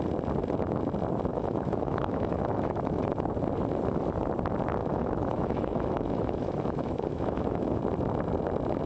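Steady wind buffeting the microphone: a dense, even rush that never lets up.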